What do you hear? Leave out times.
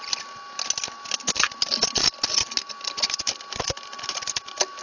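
Irregular clicks, knocks and gritty scrapes as a large stone step slab is shifted by hand on a board over steel pipe rollers on a tile floor, with a faint steady high hum underneath.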